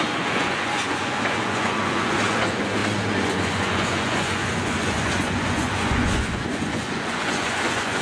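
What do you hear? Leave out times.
Freight cars rolling past at close range, their wheels clattering over the rail joints.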